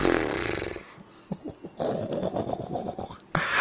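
A man's stifled laugh breathed out through the nose and mouth close to a microphone. A breathy exhale fades over the first second, soft breathing follows, and there is a quick intake of breath near the end.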